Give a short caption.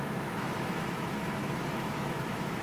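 Steady aircraft engine drone heard inside the cabin, a loud even rumble with a constant high whine over it.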